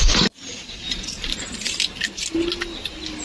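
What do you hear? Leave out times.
Songbirds chirping and trilling outdoors.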